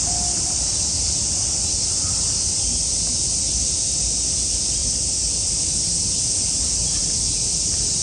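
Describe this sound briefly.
Steady, high-pitched drone of an insect chorus that holds unchanged throughout, over a low background rumble.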